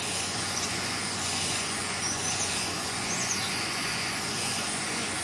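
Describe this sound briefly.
Hand-held propane torch burning with a steady hiss as it heats a brass oxalic acid vaporizer at a beehive entrance.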